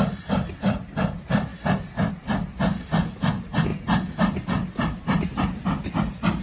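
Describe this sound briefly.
Steam locomotive exhaust beats with steam hissing as an Ivatt 2MT 2-6-2 tank engine pulls away with a train.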